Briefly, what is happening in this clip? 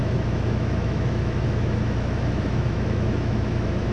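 Tractor-driven Farmhand 840 grinder-mixer running: a steady, loud mechanical drone with a strong low hum.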